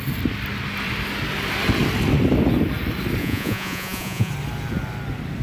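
Road traffic on a bridge, a vehicle passing by and swelling loudest about one and a half seconds in, with wind buffeting the microphone.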